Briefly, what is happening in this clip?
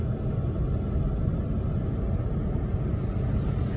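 Steady low road and engine rumble heard from inside a moving car's cabin.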